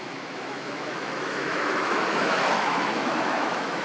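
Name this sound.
ambient noise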